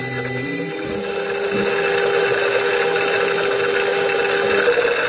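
CNC router spindle with an end mill cutting a water-flooded carbon fiber plate: a steady whine with a cutting hiss. The pitch shifts about half a second in and again near the end.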